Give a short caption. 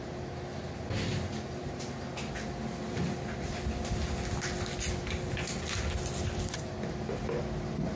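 Kitchen handling sounds over a steady low hum.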